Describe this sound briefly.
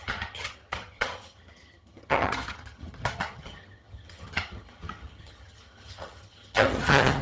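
Long-handled broom scrubbing tile, bristles scraping in irregular strokes.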